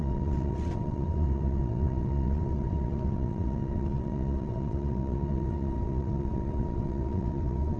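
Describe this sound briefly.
Cabin noise of an Airbus A321neo's twin turbofan engines at takeoff thrust, heard from a window seat near the wing, through the takeoff and initial climb: a steady rush of engine noise with two held tones.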